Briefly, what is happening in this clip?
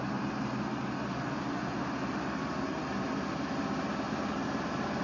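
City-centre street traffic: a steady wash of vehicle engines and tyres.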